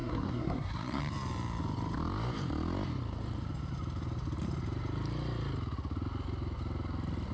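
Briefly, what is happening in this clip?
KTM 525 XC quad's single-cylinder four-stroke engine, heard up close from the handlebars, revving up and down over and over while ridden across rough ground.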